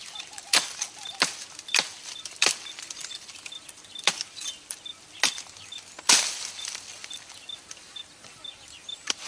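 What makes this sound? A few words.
wood chopping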